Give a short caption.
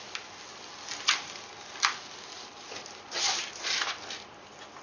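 Trigger spray bottle misting soapy water onto the back of a vinyl decal in quick runs of three to five squirts, repeated several times. In between, a soft rubbing as the paper backing is peeled off.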